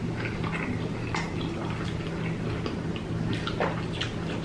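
Close-miked eating sounds: scattered wet smacks and small crunchy clicks of chewing Flamin' Hot Cheetos-crusted rotisserie chicken, over a low steady hum.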